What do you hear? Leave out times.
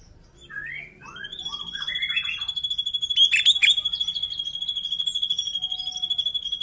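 Caged drongos singing a long, steady, high rolling trill, the 'ngeroll' prized by songbird keepers.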